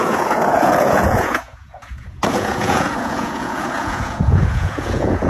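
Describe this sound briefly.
Skateboard wheels rolling over concrete pavement and asphalt, a steady rough rumble.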